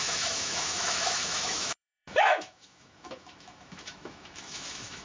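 A miniature dachshund barks once, short and sharp, about two and a half seconds in: its demanding bark for dinner while the meal is being prepared.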